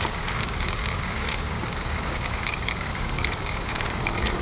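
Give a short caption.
Steady low rumble of wind on the microphone.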